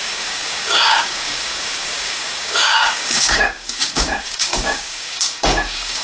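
A man breathing hard while doing handstand push-ups against a wall, a short forced breath about every two seconds. From about three and a half seconds in, a string of knocks and thumps as his feet come down the wall to the floor.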